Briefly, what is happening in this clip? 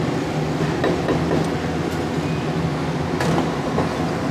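A knife knocking on a thick wooden chopping block as meat and green onion are cut.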